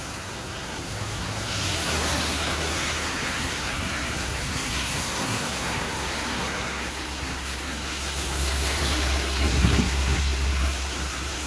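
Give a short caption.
Heavy rain pouring onto pavement and road, a steady hiss throughout.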